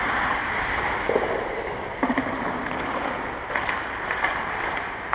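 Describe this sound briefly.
Ice skates scraping and carving on a rink, with the wash of a large echoing hall.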